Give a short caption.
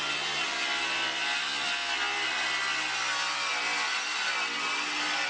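Cordless circular saw running and cutting through the wooden frame of a kitchen base cabinet, a steady motor whine with the blade's rasp through the wood.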